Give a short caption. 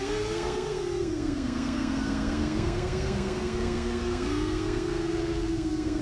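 FPV racing drone's electric motors and propellers whining steadily, several close pitches rising and falling together as the throttle changes, over wind rush on the microphone.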